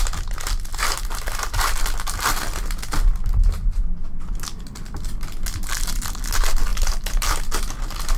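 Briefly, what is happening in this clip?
Foil wrappers of 2019-20 Upper Deck Allure hockey card packs being torn open and crinkled by hand at close range, with irregular crackles and a few sharper clicks as the packs and cards are handled.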